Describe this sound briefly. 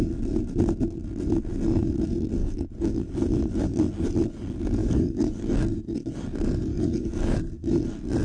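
Hands rubbing and swirling fast over the grille of a Blue Yeti microphone, giving loud handling noise: a dense low rumble with rapid scratchy strokes.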